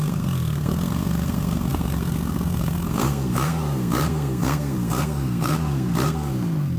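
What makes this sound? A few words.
motorcycle engine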